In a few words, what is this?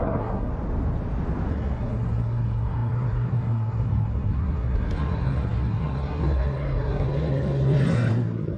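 bicycle ride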